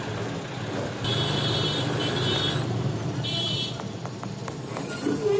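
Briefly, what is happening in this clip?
Busy city road traffic: a steady vehicle engine and road rumble.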